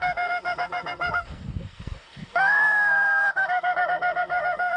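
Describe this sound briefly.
Goose honking in several runs of rapid, regular pulses.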